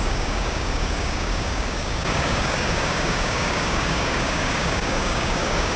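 Steady rushing of a shallow, rocky river flowing over stones.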